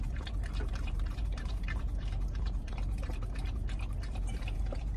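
Boxer dog licking whipped cream out of a paper cup: quick, irregular wet lapping and smacking, over a steady low hum.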